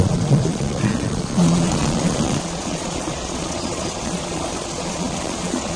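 Shallow creek water trickling steadily over a rocky bed.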